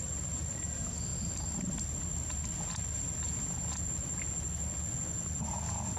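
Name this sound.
monkey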